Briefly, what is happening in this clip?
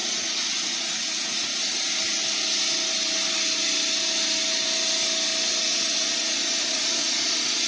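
Stone-cutting bridge saw running with its blade cutting blocks of honeycomb calcite: a steady, loud, high-pitched grinding.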